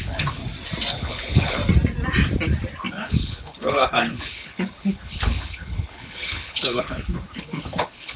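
Indistinct voices talking, with a low rumble underneath.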